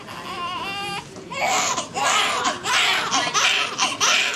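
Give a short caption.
Newborn baby crying.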